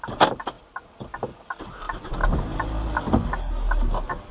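A string of short, irregular clicks and light knocks over a low idling engine rumble inside a stopped car.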